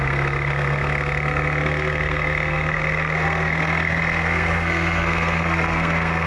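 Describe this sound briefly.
Onboard sound of an open-wheel single-seater race car's engine at racing speed. The pitch climbs slowly as it pulls.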